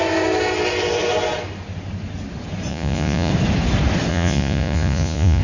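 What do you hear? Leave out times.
SD60 diesel locomotives' horn blowing two long blasts, a short one and a final long one, the pattern used at a grade crossing, over the steady rumble of the approaching engines. The last blast drops in pitch as the locomotives pass.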